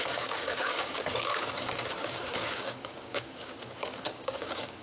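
Rustling and crinkling of a sheer ribbon bow and the paper gift box under it as the bow is untied and turned around by hand, with scattered small taps and clicks. The handling is busiest for the first three seconds, then thins to a few separate ticks.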